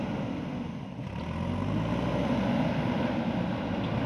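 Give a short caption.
JCB backhoe loader's diesel engine working under load as the front bucket pushes into a pile of stones, its note rising and falling several times as the operator revs it up and eases off.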